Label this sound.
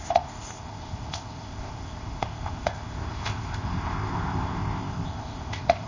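outdoor ambience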